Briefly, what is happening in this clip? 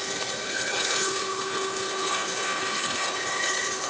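Table-mounted router with a 3/8-inch beading bit running and cutting a bead profile along a long 1/2-inch board: a steady motor whine over the hiss of the cut.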